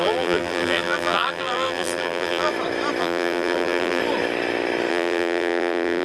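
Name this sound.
RC truck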